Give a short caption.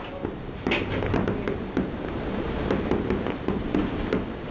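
Aerial fireworks shells bursting.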